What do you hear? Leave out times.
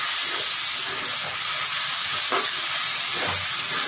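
Cut beans sizzling in oil in an aluminium wok while a spatula stirs them, scraping and knocking against the metal.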